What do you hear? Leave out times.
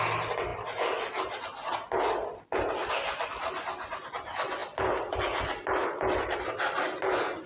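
Chalk scratching across a chalkboard in short strokes, with light taps and brief pauses as words are written.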